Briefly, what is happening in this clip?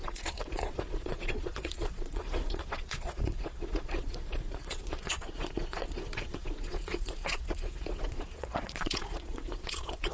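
A person biting and chewing a roasted chicken leg close to the microphone, with a steady stream of quick, irregular crunching clicks.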